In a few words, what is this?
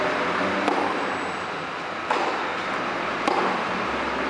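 tennis racket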